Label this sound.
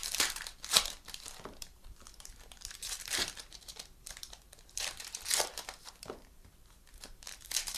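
foil wrapper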